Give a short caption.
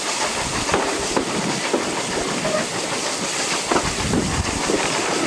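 A steam-hauled train heard from an open carriage window: wheels clattering over the rail joints.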